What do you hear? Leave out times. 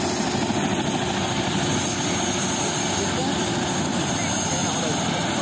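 Helicopter running on the ground close by: a loud, steady engine-and-rotor noise with a thin high whine over it.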